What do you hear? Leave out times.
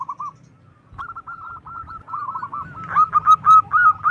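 Zebra dove (perkutut) calling.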